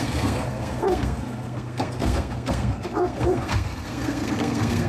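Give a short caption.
Natural-gas side-loader garbage truck running while its hydraulic automated arm lifts a wheeled cart and tips it into the hopper.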